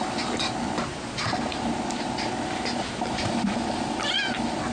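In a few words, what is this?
kitten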